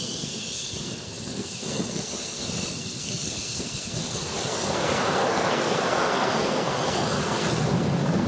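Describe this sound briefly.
Twin turbofan engines of F-15E Strike Eagle fighters on a takeoff run. A high whine over a steady rumble comes first.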